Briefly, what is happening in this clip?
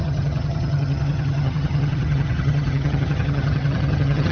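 Ducati Monster Plus's 937 cc Testastretta V-twin idling with a rapid, even beat through the stock exhaust.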